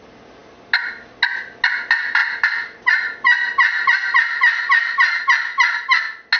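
Freshly conditioned aluminum-surfaced turkey pot call played with a striker: a long run of short, sharp turkey yelps at about four a second, starting about a second in, with a brief break near the end.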